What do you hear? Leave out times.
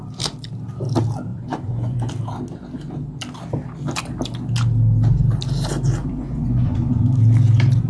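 Crunchy bites into deep-fried breaded chicken, with chewing and lip smacks in many short sharp clicks.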